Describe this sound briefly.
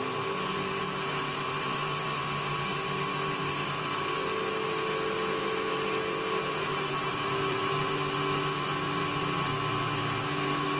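CNC milling machine's end mill cutting an aluminium block.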